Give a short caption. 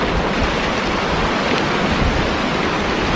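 Snowmelt mountain stream flowing steadily over rocks, a constant rush of water.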